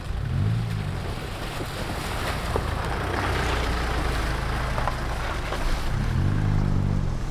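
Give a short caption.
4x4 vehicle engines revving up and easing off as the vehicles drive through a shallow stream, with water splashing around the tyres.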